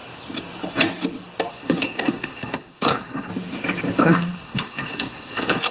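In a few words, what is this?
pliers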